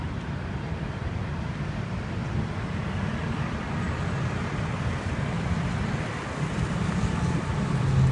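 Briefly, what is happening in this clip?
Steady rumble of road traffic.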